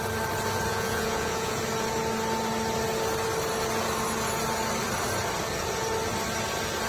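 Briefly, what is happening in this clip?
Horizontal baling machinery running.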